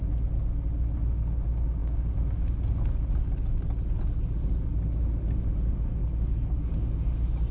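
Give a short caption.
Car driving over packed snow, heard from inside the cabin: a steady low rumble of engine and tyres.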